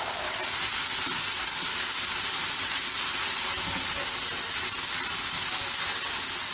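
Minced meat with diced peppers and tomato sizzling steadily as it fries in a frying pan, stirred with a wooden spoon that scrapes through it now and then.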